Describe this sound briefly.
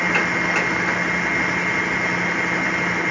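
Excavator diesel engine running at a steady idle, a constant hum.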